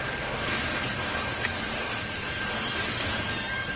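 Freight train of covered hopper cars rolling steadily past close by, the wheels and cars making a continuous rumble. A thin, steady high-pitched tone runs over it throughout.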